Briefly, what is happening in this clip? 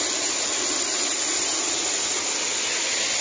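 Loud, steady rush of the Düden waterfall's falling water, heard from right beneath the falls.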